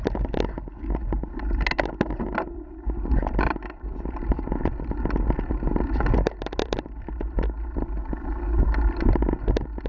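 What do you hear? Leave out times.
Mountain bike riding a rough dirt singletrack, heard from a camera on the rider: a constant low rumble of wind and vibration with frequent irregular clatters and knocks as the bike rolls over roots and rocks.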